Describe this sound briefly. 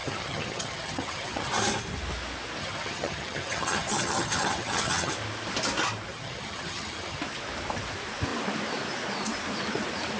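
Steady rain falling on the tent, with scattered metallic clinks and knocks of camping gear being handled.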